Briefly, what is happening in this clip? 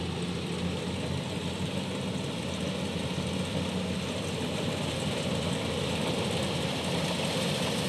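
Kubota DC-105X combine harvester's diesel engine running steadily under load while it harvests rice, a continuous drone with the rattle of its cutting and threshing gear.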